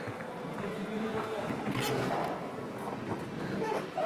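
Indistinct background voices and room noise, with a single sharp knock about two seconds in.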